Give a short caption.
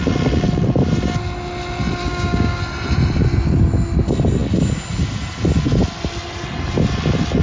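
SAB Goblin Kraken 580 electric RC helicopter in flight: a thin steady whine from its 12S electric motor and drivetrain, shifting in pitch a couple of times as it manoeuvres, over a loud uneven low rumble.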